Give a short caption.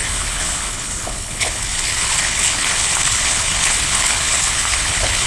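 A shredded-potato pancake frying in shallow vegetable oil in a nonstick pan: a steady, faint sizzle with small crackles and pops.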